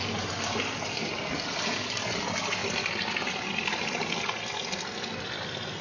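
Water pouring from a stone fountain's lion-head spout and splashing into its basin: a steady rush that grows slightly quieter toward the end.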